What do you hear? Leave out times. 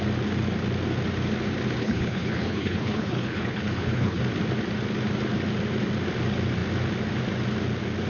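Avro Lancaster's Rolls-Royce Merlin V12 piston engines running on the ground after start-up, propellers turning, a loud, steady deep drone.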